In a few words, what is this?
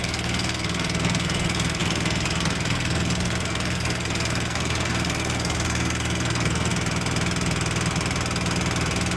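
boat engine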